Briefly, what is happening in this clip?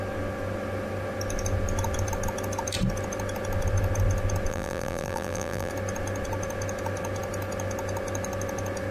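Irregular clicking of a computer mouse and keyboard, over a steady low hum.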